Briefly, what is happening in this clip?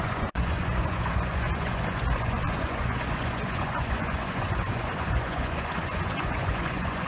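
Squirrel-statue fountain jetting water into a pond: a steady splashing rush of water, with a low steady hum underneath.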